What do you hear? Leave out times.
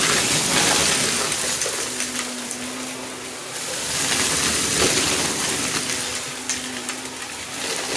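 Shark upright vacuum cleaner running on carpet and sucking up crushed plastic debris. The motor hums steadily while the loose pieces rattle and clatter up through the machine in repeated surges as the head is pushed into the pile.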